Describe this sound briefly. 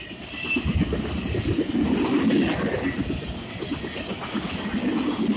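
Freight cars of a mixed freight train rolling past close by.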